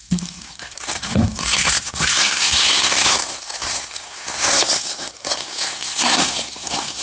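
Packaging around a stack of comic books being crinkled and torn at by hand in repeated rustling bursts, with a sharp click about a second in; the wrapping is hard to get open.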